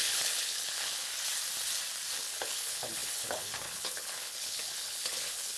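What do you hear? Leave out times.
Sliced raw meat hitting a hot wok of frying garlic, setting off a sudden loud sizzle that keeps going as it is stir-fried. A metal spatula scrapes and clinks against the steel wok many times throughout.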